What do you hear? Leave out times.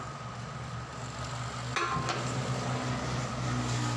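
Steel tyre levers clanking against a tractor wheel's steel rim as the tyre bead is levered over it.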